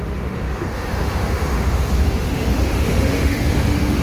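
Wheelchair wheels rolling over stone paving, a steady low rumble and rattle that grows a little louder about a second in.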